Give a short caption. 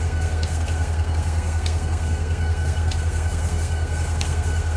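Diesel-electric locomotive idling steadily: a constant low engine hum with a thin, steady high tone over it.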